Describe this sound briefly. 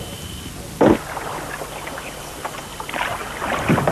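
Rowboat being rowed: oars splashing and knocking in their oarlocks.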